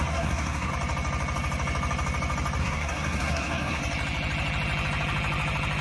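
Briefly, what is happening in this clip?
Engine of a small portable DH150 water well drilling rig running steadily.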